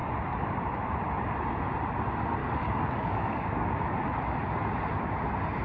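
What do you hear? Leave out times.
Steady drone of freeway traffic, the combined tyre and engine noise of many cars, even and unbroken.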